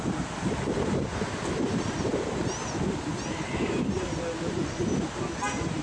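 Wind buffeting the microphone over seaside street ambience, with a few faint high bird chirps in the middle and a short, pitched honk near the end.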